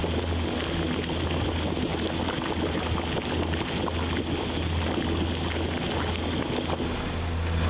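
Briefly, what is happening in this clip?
Large stockpots of broth boiling hard over high-output gas burners.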